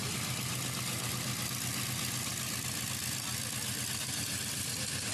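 Fairchild C-123 Provider's twin radial piston engines running at taxi power as the transport rolls past, a loud, steady, deep drone.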